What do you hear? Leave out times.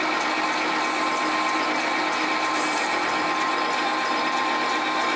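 Sieg SC4 bench lathe running under power while turning the eccentric sheave: a steady machine whine with a constant pitch.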